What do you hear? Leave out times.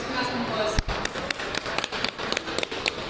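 Background voices.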